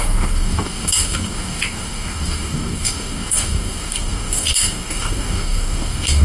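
Metal fork clinking and scraping against a ceramic noodle bowl: a few short, sharp clicks over near silence, the loudest about half a second in and again near four and a half seconds in.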